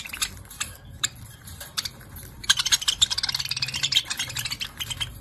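Budgerigars pecking and cracking seed at a plastic feeder: a quick, irregular run of small dry clicks and taps, busiest in the second half.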